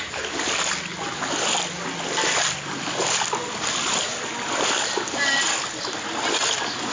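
Feet wading through shin-deep floodwater, splashing and sloshing in a steady walking rhythm, a little more than one step a second.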